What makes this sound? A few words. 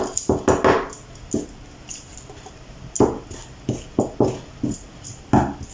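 wooden spoon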